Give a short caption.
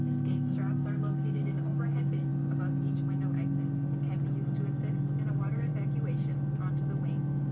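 Steady cabin drone of an Airbus A319 moving on the ground with its engines running, a low hum with several held steady tones, under indistinct voices.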